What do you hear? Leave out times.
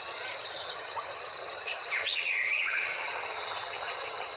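Nature ambience: a steady high insect trill.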